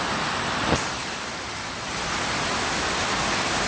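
Steady hiss of distant road traffic, with a single sharp click about a second in.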